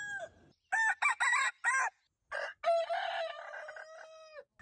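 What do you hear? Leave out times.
Roosters crowing.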